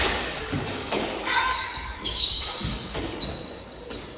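Squash doubles rally: the ball is struck by racquets and smacks off the court walls, sharp hits about every second, with sneakers squeaking on the hardwood floor between shots.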